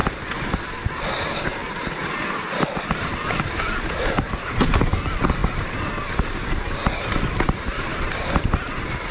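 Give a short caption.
An electric mountain bike climbing a rough dirt trail.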